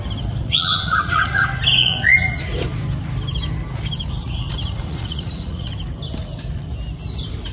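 Birds calling and chirping: a few louder, sweeping calls in the first couple of seconds, then many small, high chirps over a low, steady hum.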